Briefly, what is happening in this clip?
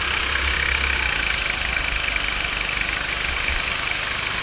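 Go-kart engine running at speed under the driver.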